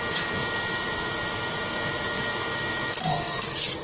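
Draper Expert 80808 induction heater running while heating a seized exhaust-clamp nut red hot: a steady hum with a few fixed high whining tones and a hiss. A short clatter comes about three seconds in, with another knock just before the end.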